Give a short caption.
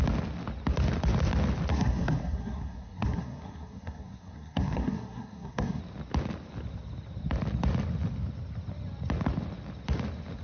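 Aerial fireworks shells bursting: a series of sharp booms, each trailing off in a low rolling rumble.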